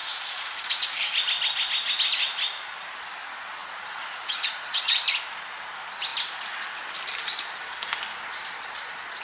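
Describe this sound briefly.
Small birds chirping and singing in repeated short bursts over the steady sound of a flowing stream.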